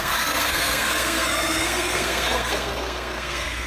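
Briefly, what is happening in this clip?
Traxxas X-Maxx RC monster truck's brushless electric motor and drivetrain whining, the pitch rising and falling with the throttle as the truck speeds off down the road.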